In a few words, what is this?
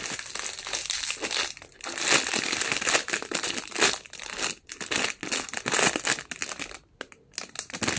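plastic wrap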